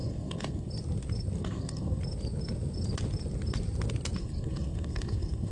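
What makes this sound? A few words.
campfire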